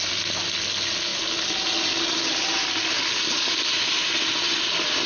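Koi fish frying in hot oil in a steel karahi, a little spiced water just added: a steady sizzling hiss that grows slightly louder.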